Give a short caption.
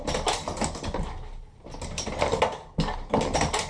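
A Dillon XL650 progressive reloading press is cycled repeatedly. Metallic clacking and clinking of the handle stroke.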